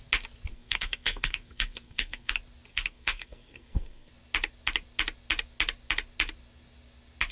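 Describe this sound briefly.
Typing on a Monsgeek M2 aluminum mechanical keyboard with Kailh Cream linear switches and Akko MDA double-shot PBT keycaps.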